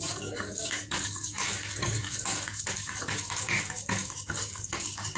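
Hands rolling and patting spiced mashed-potato tikki mixture into a ball: faint, irregular soft taps and clicks, several a second, the sharpest about one and a half and three and a half seconds in.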